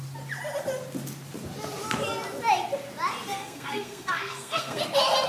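Young children's high-pitched voices chattering indistinctly, louder near the end. A low steady hum stops about a second in.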